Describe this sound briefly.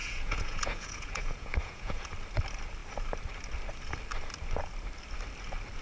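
Mountain bike rattling and knocking over a rough dirt trail, with irregular clicks and clunks from the bike throughout.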